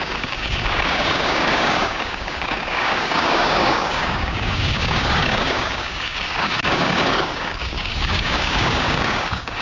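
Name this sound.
skis on snow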